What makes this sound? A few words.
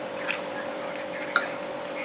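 fork on plate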